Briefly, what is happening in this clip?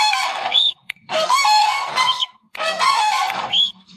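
A pair of cranes calling in unison.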